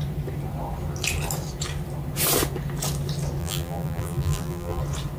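A person chewing and biting boiled seafood: scattered wet smacks and crunches, the loudest about two and a half seconds in, over a steady low hum.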